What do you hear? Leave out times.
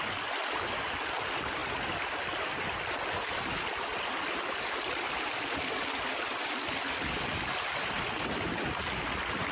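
Water rushing and gurgling steadily through a breach in a beaver dam, with a few sharp clicks and splashes as the sticks of the dam are worked by hand.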